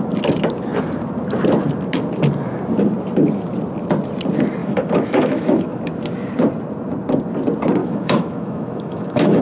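Irregular clicks and knocks of a replacement exterior door handle being wiggled and pushed into its opening in a 1999 Toyota Sienna's front door, with the loudest knock near the end.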